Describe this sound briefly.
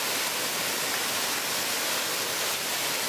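A large waterfall pouring, a steady, loud rush of water.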